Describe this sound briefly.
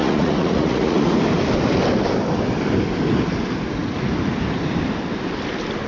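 Small waves breaking and washing over the shoreline in surges, with wind buffeting the microphone.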